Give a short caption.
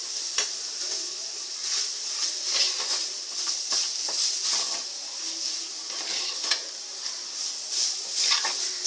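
Masala paste frying in oil in a pan, stirred with a spatula that scrapes and knocks against the pan many times. The sizzle gradually grows quieter.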